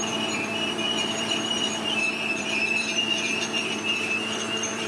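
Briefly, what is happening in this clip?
Borehole drilling rig running hard under load, with a steady mechanical drone.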